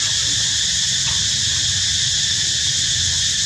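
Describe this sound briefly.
Steady, high-pitched insect chorus, several layered tones running without a break, over a low rumble.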